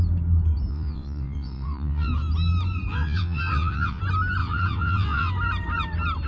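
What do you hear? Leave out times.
Seagulls calling.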